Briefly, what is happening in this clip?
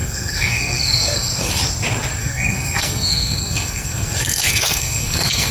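Outdoor ambience: a short, high call of stepped notes repeats several times over a steady high whine.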